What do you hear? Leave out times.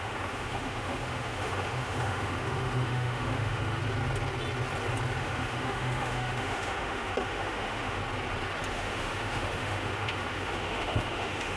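Hot oil sizzling steadily as breaded chicken pieces deep-fry in an aluminium kadai, with a few sharp clicks.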